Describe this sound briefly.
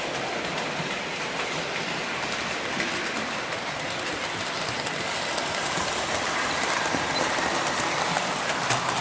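00 gauge model train running round the layout, its wheels rattling and clicking over the rail joints with a steady whirr, growing louder as it nears.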